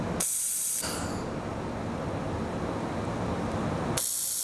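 Steady, loud rushing machine noise. About half a second in, and again near the end, it gives way for about half a second to a bright high hiss.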